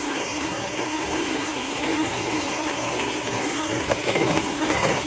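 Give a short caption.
Electric hand mixer beating eggs and sugar into a mousse-like batter: a steady motor whine over a dense whirring.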